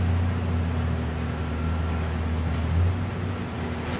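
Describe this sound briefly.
Ford inline-six diesel engine of a Thiokol Packmaster snowcat running with a deep, steady drone as the machine is driven onto its new belt tracks.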